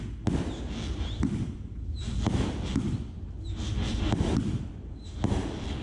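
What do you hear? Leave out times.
Consumer aerial fireworks launching and bursting overhead.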